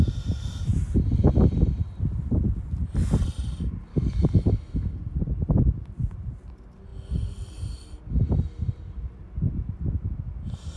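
A man breathing heavily close to the microphone in repeated short breaths, over irregular low rumbling bumps on the microphone.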